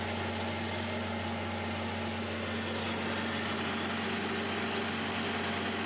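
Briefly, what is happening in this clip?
Cab interior sound of an AGCO Challenger MT865C track tractor, its Caterpillar C18 turbocharged six-cylinder diesel running at a steady working pitch while pulling a disc ripper through corn stalks. The engine note holds even.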